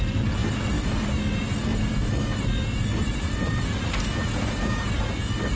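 Inside a small Jeep driving up a wet road in heavy rain: steady low engine and road rumble, with tyre spray and rain on the windscreen. There is a single short click about three and a half seconds in.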